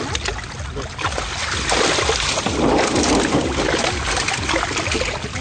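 Water splashing and sloshing in shallow water as fish thrash in a drawn-in seine net and are scooped out by hand, with many small irregular splashes.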